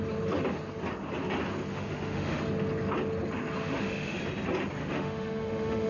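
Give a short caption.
JCB JS220LC excavator's diesel engine running under load, with a steady whine that comes and goes. Over it, the bucket teeth scrape and crunch into broken rock with repeated knocks.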